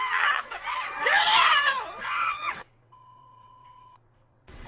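A person screaming and crying out in high, wavering cries for nearly three seconds. Then a steady test-tone beep, the tone played over colour bars, sounds for about a second, and a loud noisy sound starts near the end.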